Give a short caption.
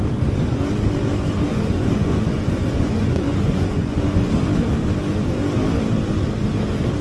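Car engine running at a steady speed with loud, even road and tyre noise, holding about the same pitch throughout.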